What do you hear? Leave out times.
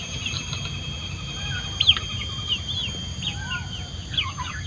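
Young village chickens and turkey poults peeping and clucking as they feed: many short, high chirps come one after another, with a steady high whine in the background at times.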